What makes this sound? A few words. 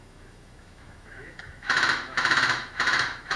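airsoft rifle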